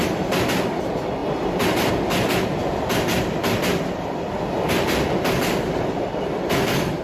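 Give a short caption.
Freight train of container wagons crossing a steel railway bridge.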